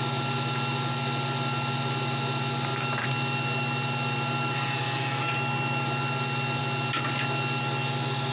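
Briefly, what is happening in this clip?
Table saw and shop dust extraction running steadily, with a few light knocks of wood pieces on the saw table.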